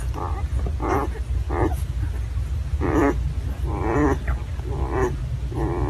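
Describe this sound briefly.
Eight-day-old basset hound puppies whimpering and grunting as they nurse.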